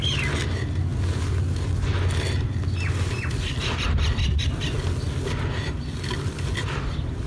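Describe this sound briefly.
Dry red soil being crushed and rubbed between the hands inside a terracotta clay pot.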